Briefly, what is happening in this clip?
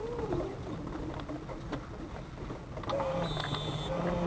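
Cabin noise of a small plastic-bodied Puli electric car driving on a snowy road, a steady rumble.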